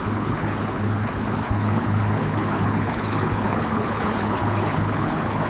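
A steady low hum like an engine running, over a faint outdoor hiss.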